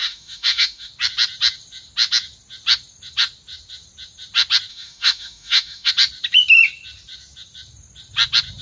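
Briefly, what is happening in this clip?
Bulbul calling in a steady series of short, sharp chip notes, with a few quick falling whistled notes among them.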